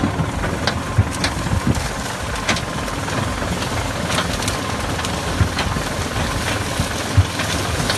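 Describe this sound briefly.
Small red farm tractor's engine running steadily as it hauls a load of harvested corn, with scattered short knocks and rattles over the engine.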